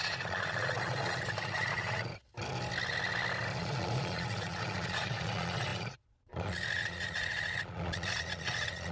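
Scroll saw running and cutting through stacked 1/8-inch walnut: a steady motor hum under the blade's higher cutting noise. The sound drops out completely for a moment three times.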